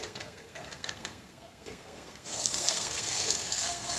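Wire whisk scraping thick cake batter out of a mixing bowl into a cake pan: light scattered clicks of the whisk on the bowl, then a louder scraping from about two and a half seconds in.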